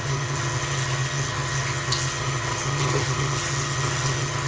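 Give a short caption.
A machine running with a steady low hum and several steady higher tones.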